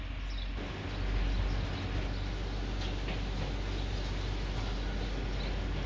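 A regional train approaching along the track: a steady rumble and hiss, which changes abruptly about half a second in.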